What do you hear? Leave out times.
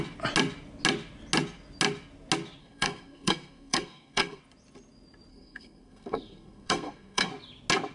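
Claw hammer striking a small metal staple into a wooden batten, fixing a wire element in place.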